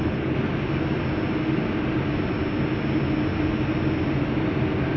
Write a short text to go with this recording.
shotgun att the entrance door of the tower